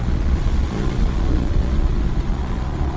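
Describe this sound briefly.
Race car engine, tyre and wind noise heard from inside the car at about 100 mph, the car slowing to about 60 mph under braking.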